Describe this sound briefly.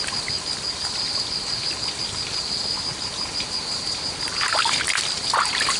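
Raw chicken being rinsed by hand in a small muddy pool.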